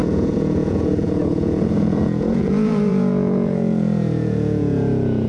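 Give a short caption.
Kawasaki Ninja sport motorcycle engine under way, heard from the rider's seat.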